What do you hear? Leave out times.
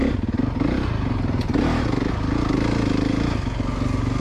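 Single-cylinder four-stroke dirt bike engine being ridden, its pitch rising and falling continuously as the throttle is worked.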